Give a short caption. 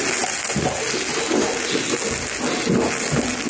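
Pieces of wild boar meat sizzling on a hot stone griddle.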